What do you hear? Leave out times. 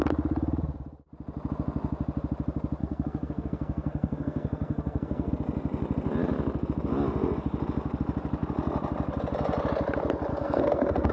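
Trail motorcycle engine idling with a steady pulse.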